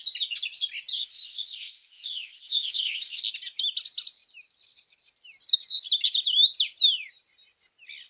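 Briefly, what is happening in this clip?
Songbirds chirping and trilling in quick short phrases, with brief pauses between them.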